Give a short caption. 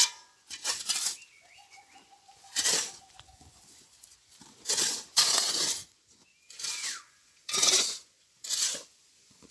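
Steel shovel blades scraping and scooping through a heap of sand, gravel and cement, two shovels mixing concrete by hand.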